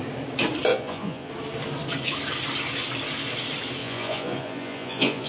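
Water running steadily for a few seconds, with a couple of sharp knocks near the start and two more near the end.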